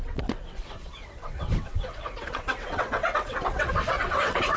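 A flock of Sonali chickens clucking, many birds calling over one another and busiest past the middle, with a single sharp click under half a second in.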